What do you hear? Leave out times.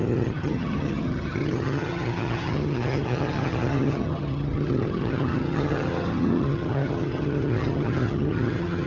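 Cannondale quad's single-cylinder four-stroke engine being ridden hard, its pitch rising and falling again and again as the throttle is worked and it shifts through the gears.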